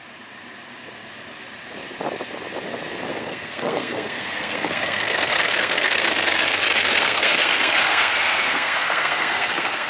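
Amtrak passenger train, led by GE P42DC Genesis locomotive #1 with a second locomotive behind, passing on the line. Its wheel and rail noise swells as it approaches, is loudest about six and a half to eight and a half seconds in, with a few clacks along the way, then begins to ease as the cars go by.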